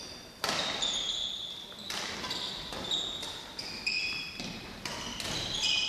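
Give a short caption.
Badminton rally in a sports hall.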